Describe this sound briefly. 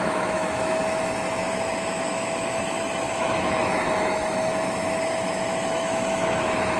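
Hoover Spotless portable carpet extractor running and sucking water and dirt out of a carpeted car floor mat through its hand tool.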